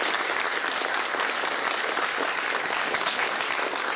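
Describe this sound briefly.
Large audience applauding steadily, a dense wash of many hands clapping at once.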